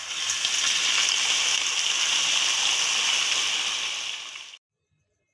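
A masala-coated rohu fish piece going into hot oil in a kadai, the oil sizzling loudly at once and bubbling steadily. The sizzle cuts off abruptly near the end.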